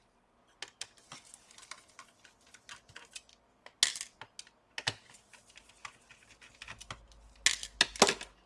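Irregular small clicks and taps of plastic and metal parts being handled inside an open laptop, as the Wi-Fi antenna cables are unclipped and the cooling fan is lifted out. A few sharper clicks stand out about halfway through and near the end.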